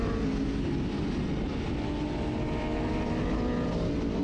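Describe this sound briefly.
Sport motorcycle engine running at road speed under steady wind rush, its pitch drifting with the throttle.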